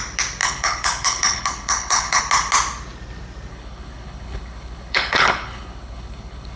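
Spatula tapping on the rim of a small glass jar, about a dozen quick ringing taps at roughly four a second that grow louder, knocking hyaluronic acid powder off into the water. A shorter knock on the glass follows about four and a half seconds in.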